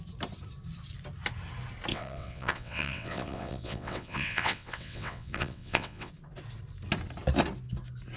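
Irregular clicks, taps and knocks of gloved hands fitting parts among the fuel lines and hoses under a car, with a louder knock near the end, over a steady low hum.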